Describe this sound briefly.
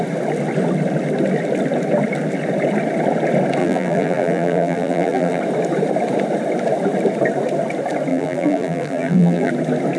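Muffled underwater reef ambience heard through a GoPro's waterproof housing: a steady wash of water noise with a few faint clicks.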